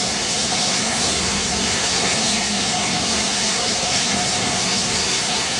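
Steady hiss of steam from a standing metre-gauge steam tank locomotive, at a constant level with a faint steady tone running through it.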